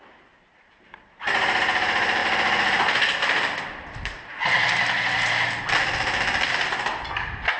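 Airsoft rifle firing on full auto: two long, rapid bursts with a short break between, starting about one and a half seconds in.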